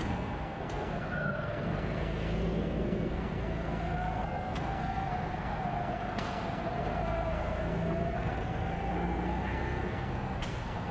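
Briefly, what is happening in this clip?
Sodi 270 cc four-stroke kart engine running at speed.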